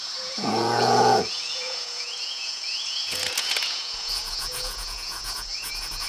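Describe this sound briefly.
Bear growling.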